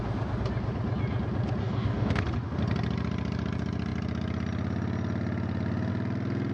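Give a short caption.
Vehicle engine pulling away from a turn, rising in pitch, dropping sharply at an upshift, climbing again.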